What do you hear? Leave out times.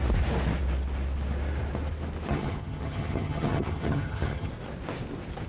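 Steel palette knife tapping and scraping thick oil paint onto a stretched canvas: scattered sharp taps and short scrapes.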